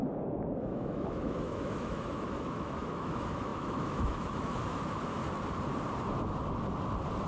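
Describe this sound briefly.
Grade 3–4 whitewater rapids rushing steadily, with wind buffeting the microphone of a helmet-mounted GoPro.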